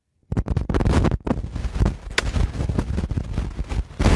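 Flintlock Brown Bess musket firing a blank powder charge: a single shot, heard among loud, rough noise on the microphone.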